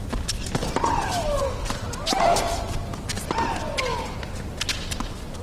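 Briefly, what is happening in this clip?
Tennis rally.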